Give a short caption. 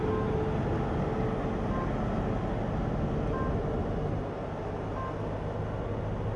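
Diesel semi-truck engine running as it pulls away with a boat on its trailer, fading as it goes.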